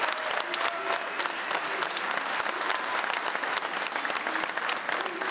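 Audience applauding: a dense clatter of many hands clapping, easing off slightly near the end.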